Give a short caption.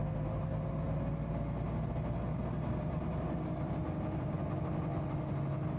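Volvo B9TL double-decker bus heard from the upper deck while under way.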